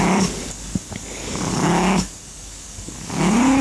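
Grey tabby cat giving three short, low meows, about a second and a half apart, the last one rising a little in pitch.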